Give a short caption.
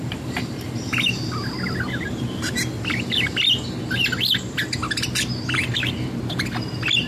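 A female budgerigar warbling: a long, uneven stream of quick chirps, clicks and squeaky whistled notes, with louder bursts now and then.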